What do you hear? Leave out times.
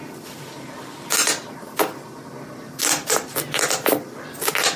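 Plastic wood-glue bottle being squeezed.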